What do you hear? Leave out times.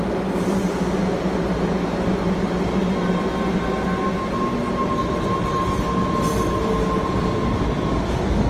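MBTA Red Line subway train running through the underground station, its motors and wheels on the rails, with brief high whines at times.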